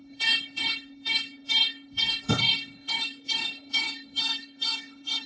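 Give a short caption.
Amiral XP-4 discriminating metal detector giving its target tone as a coin is swung past the search coil.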